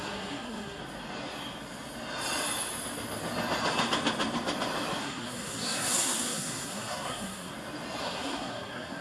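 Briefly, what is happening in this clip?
Double-stack intermodal freight train rolling past at steady speed.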